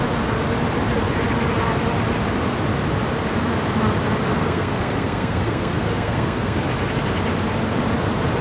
Lough gur, Co. Limerick, Ireland - Carraig Aille forts ring forts
Two ring forts dating to the 8th-11th Centuries. Dwellings have been found both within and out of the ring forts, and Bronze Age, Iron Age, and Stone Age tools were also discovered, along with jewelry and bone implements.
Today, this was the first place we found that was dominated by the natural soundscape.
Munster, Republic of Ireland, 18 July 2013, 13:30